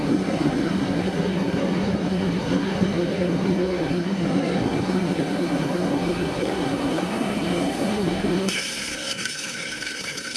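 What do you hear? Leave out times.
Thermwood Model 45 three-axis CNC router running while routing corrugated fiberboard.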